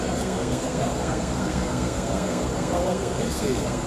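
A steady low engine rumble, with a person's speech faintly over it.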